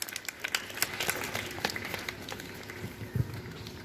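Scattered hand claps from a group of people, dense at first and thinning out to a few separate claps.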